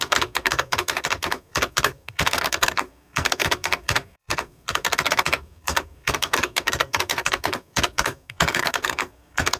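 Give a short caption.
Computer keyboard typing.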